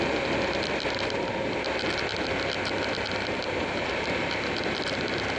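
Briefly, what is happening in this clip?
Buell 1125R's V-twin engine running steadily under way, mixed with heavy wind rush over the camera's microphone.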